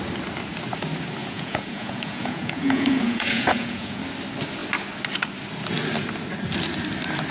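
The last of the applause fades out, then low room noise with scattered clicks and knocks from the audience and performers between pieces. The sharpest knock comes about three seconds in.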